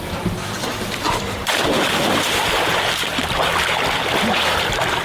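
A person going into a swimming pool, with a sudden splash about two seconds in, followed by continuous splashing and sloshing of water as he swims.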